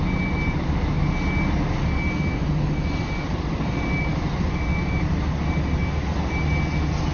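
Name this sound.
reversing alarm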